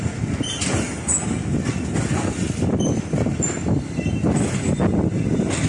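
Passenger train running slowly into a station, heard from an open coach door: a steady rumble and clatter of wheels on track, with short high squeaks now and then.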